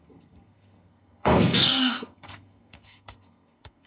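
A person's single loud, rough throat noise, under a second long, just after chugging a sour smoothie. A few faint light knocks follow.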